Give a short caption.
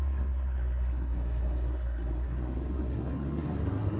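A vehicle's engine pulling steadily along a gravel dirt track, with tyre and road noise and a loud low rumble.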